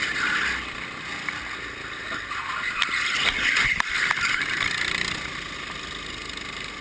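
Go-kart engine running at speed, heard from the driver's seat, with a few short knocks about halfway through.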